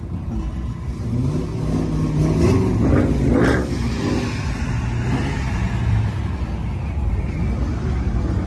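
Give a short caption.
Several vehicles drive past one after another, their engines revving in rising and falling sweeps over a steady low rumble.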